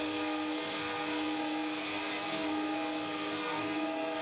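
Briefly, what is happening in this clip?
CNC wood router running a carving program: its spindle motor gives a steady hum with a constant tone, over the hiss of the machine at work.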